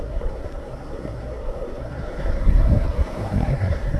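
Road vehicle engine running as the vehicle drives off, a steady drone with low rumble. A faint whine rises and falls about halfway through.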